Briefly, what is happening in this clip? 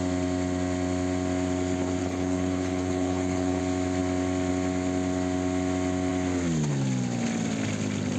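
Outboard motor on an inflatable boat running at a steady speed.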